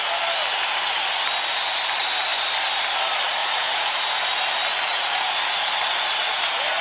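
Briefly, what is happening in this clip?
A crowd applauding steadily.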